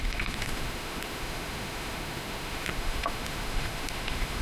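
Sparse small drips and splashes of water close to the microphone, with a few light ticks spread over several seconds and quiet between them.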